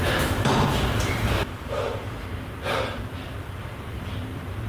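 A man's faint, short breaths and gasps as he takes a cold shower, with a click a little after half a second in and a soft hiss that drops away about one and a half seconds in.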